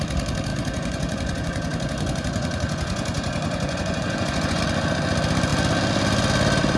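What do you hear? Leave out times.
Single-cylinder diesel engines of two-wheel walking tractors running under load as they haul trailers of rice sacks through deep mud.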